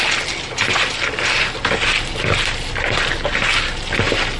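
Gloved hands mixing seasoned raw chicken pieces and minced garlic in a plastic bowl: irregular wet squishing, with a few sharp clicks at uneven times.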